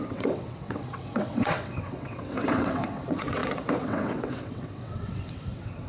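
A used Panasonic rice cooker and its inner pot being handled: a series of sharp knocks and clicks, the loudest about one and a half seconds in, with a scraping, rustling stretch in the middle.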